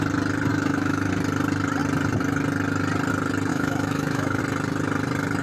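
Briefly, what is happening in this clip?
An engine idling steadily, a constant pitched hum that does not rise or fall.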